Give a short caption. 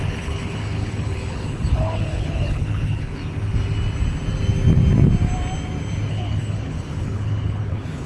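Seagull Extra 300 EP radio-controlled model plane's electric motor and propeller whining in flight. The high whine drifts a little in pitch over a low rumble.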